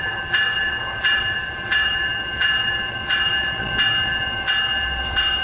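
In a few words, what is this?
train bell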